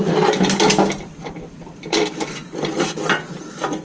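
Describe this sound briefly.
Metal ammo can and parts handled on a wooden workbench.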